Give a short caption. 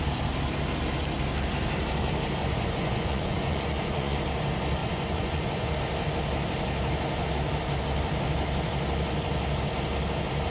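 Peterbilt 579's heavy diesel engine idling steadily, heard up close at the battery box.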